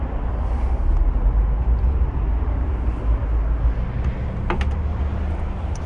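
Steady low rumble with a short click about four and a half seconds in as the G63's rear side door is unlatched and opened.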